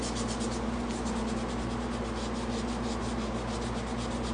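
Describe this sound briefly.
Sandpaper rubbed by hand along a wooden knife handle, in quick, even back-and-forth strokes, over a steady low hum.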